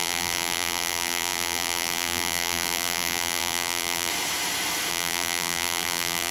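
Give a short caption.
Sawmill machinery running steadily, a constant even whir that holds at one level.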